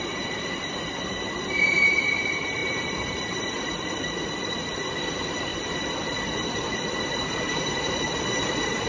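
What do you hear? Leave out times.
Bombardier metro train arriving at an underground platform.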